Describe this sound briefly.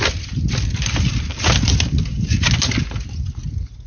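Dry dead branches cracking and snapping as they are cut and broken up, several separate sharp cracks.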